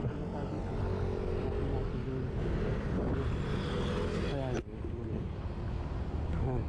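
Road vehicle engine running steadily while driving, with road noise. The sound breaks off abruptly just before five seconds in, then resumes.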